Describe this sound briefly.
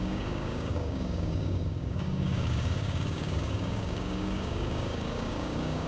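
A 1977 Ford F-150's 351 cubic-inch V8 through its dual exhaust accelerating through the gears of its 4-speed manual.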